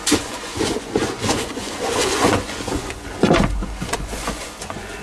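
Scattered light knocks, clicks and rustles of objects being handled on a workshop shelf, with a louder cluster of knocks about three and a half seconds in.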